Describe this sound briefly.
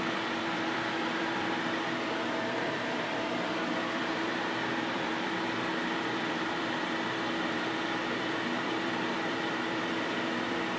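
Fans running steadily in a grow tent: a constant whir with a hum of several steady tones underneath.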